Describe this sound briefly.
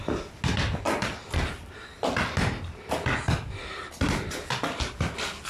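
A small toy football being kicked against a brick wall and bouncing on concrete.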